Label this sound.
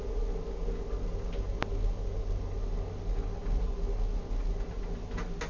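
elevator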